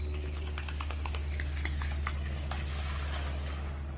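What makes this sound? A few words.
birds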